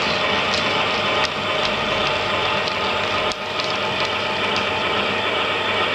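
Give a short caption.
HO scale model train running past: the diesel locomotive's motor and gear drive whirring and the wheels running over the rails, with a steady mechanical rattle.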